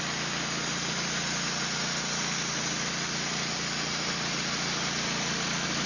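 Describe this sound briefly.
Wood-Mizer LT15 portable band sawmill running, its engine driving the band blade through a walnut crotch log.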